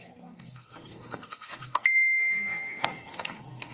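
A brush scrubbing the plastic housing of a Honda Civic EG instrument cluster in short, quick strokes. About two seconds in, a single loud bell-like ding cuts in and rings for about a second as it fades.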